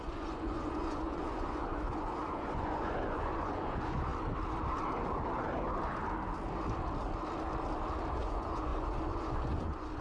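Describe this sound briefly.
Steady wind rush and rumble on a bike-mounted action camera's microphone while riding a road bicycle at speed, with a faint steady hum underneath.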